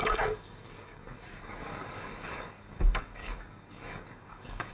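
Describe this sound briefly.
Chewing and biting sounds with crunches, coming irregularly in short bursts and sharp clicks.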